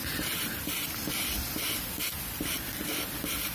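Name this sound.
pencil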